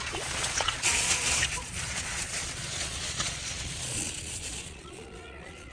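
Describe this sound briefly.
Plastic bag crinkling and raw fish pieces splashing into a steel bowl of water.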